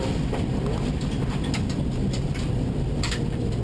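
Cabin sound of a Subaru STI rally car's turbocharged flat-four engine and the heavy roar of tyres and gravel under the car as it slows from about 80 to 60 mph on a loose gravel road. A few sharp clicks of stones striking the body come through, the clearest a little after three seconds in.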